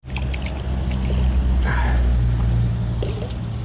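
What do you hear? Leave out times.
A hooked trout thrashing and splashing in shallow water at the bank, with scattered short splashes and clicks. Under it runs a steady low rumble, the loudest sound.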